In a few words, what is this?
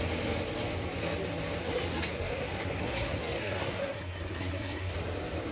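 traffic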